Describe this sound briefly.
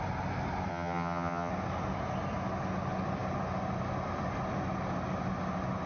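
Marksan K-BOS MS1200 tracked combine harvester running steadily while cutting rice, its engine and threshing machinery giving a continuous drone.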